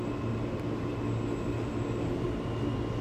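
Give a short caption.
Interior of a New York City Subway R160 car running through the tunnel: a steady low rumble and motor hum.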